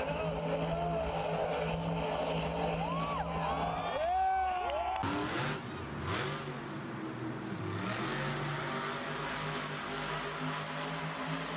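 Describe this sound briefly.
Monster trucks' supercharged V8 engines held at high revs through cyclone spins, running steadily with short rises in pitch.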